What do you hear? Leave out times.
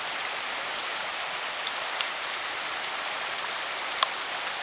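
Fast-flowing, muddy creek rushing over riffles: a steady, even rush of water.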